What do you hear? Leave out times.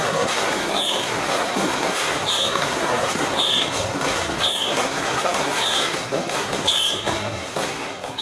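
Fireworks and firecrackers going off close by.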